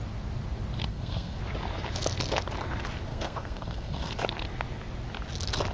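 Footsteps crunching on gravel and dry leaves: a scatter of irregular crunches, loudest about two seconds in and again near the end.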